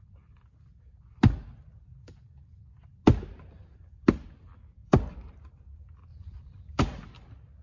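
Axes splitting firewood rounds: six sharp, loud strikes into wood at uneven intervals as two people chop in turn.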